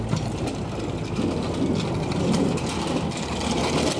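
A child's small bicycle with training wheels rolling and rattling over concrete, growing louder as it comes closer.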